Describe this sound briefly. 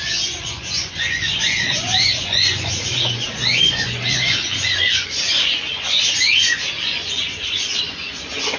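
Many caged birds chirping together: a dense, unbroken chatter of short high calls.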